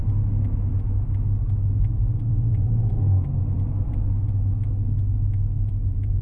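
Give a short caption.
A car being driven.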